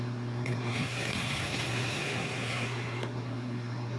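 An Innokin Plex mesh-coil vape tank being fired at 60 watts during a long inhale: a small click, then a steady hiss of air drawn through the tank as the coil vaporizes e-juice for about two and a half seconds, ending with another click.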